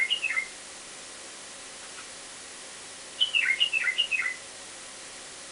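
White-eared bulbul calling: a quick run of short notes, each sliding downward. One run ends just after the start, and another of about four notes comes about three and a half seconds in.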